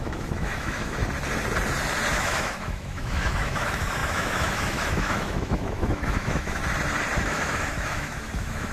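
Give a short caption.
Wind rushing over the microphone during a ski descent.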